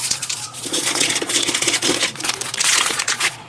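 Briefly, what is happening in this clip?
Clear plastic desiccant sachets crinkling and crackling as they are handled.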